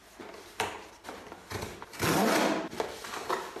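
A cardboard shipping box being handled and torn open: a few light knocks, then one loud ripping sound of just under a second about two seconds in, followed by smaller scrapes of cardboard.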